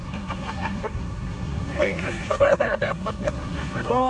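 Steady low drone of an idling vehicle engine, with short bursts of people's voices about halfway through.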